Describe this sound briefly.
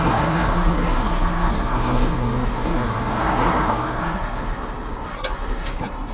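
Semi truck's diesel engine and road noise heard inside the cab while cruising at highway speed: a steady low drone whose engine note rises and falls slightly.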